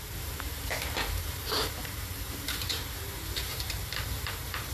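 Chopped onions frying in oil in a pan, a soft steady sizzle with red chilli powder just added on top, over a low hum. A dozen or so light clicks and taps are scattered through it.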